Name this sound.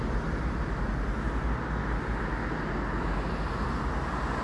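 traffic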